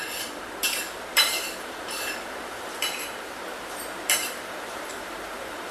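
Metal spoon and fork clinking against ceramic plates and bowls while eating noodles: about six separate, irregularly spaced clinks, the loudest about one and a half seconds in and again near the end.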